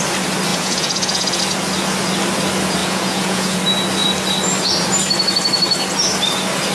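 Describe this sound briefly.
Steady rain falling on leaves.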